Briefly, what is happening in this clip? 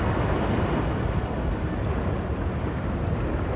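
Pacific surf breaking and washing up the beach as a steady rush of white noise.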